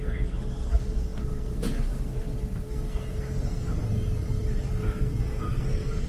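Electric commuter train heard from inside, running along the track: a steady low rumble with a constant thin hum over it, and one sharp click about two seconds in.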